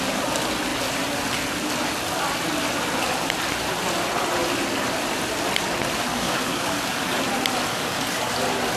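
Indoor fountain water pouring steadily over a ledge into its pool, a constant splashing rush, with a few sharp clicks.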